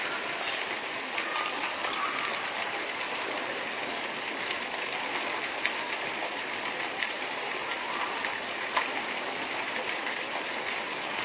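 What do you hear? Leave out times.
Steady rush of running water, with a few faint short bird chirps over it.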